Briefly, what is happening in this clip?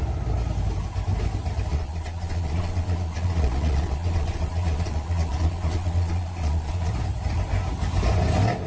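Hot-rodded Chevrolet Chevelle's engine idling with a steady low rumble.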